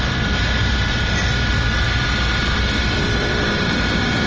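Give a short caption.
A steady machine drone, with a constant high whine layered over a low rumble and no change in pitch or level.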